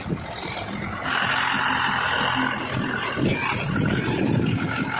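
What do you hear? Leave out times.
Diesel engines of a backhoe loader and a farm tractor running steadily at low revs.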